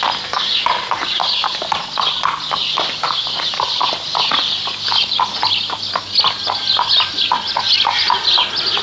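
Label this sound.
horse hooves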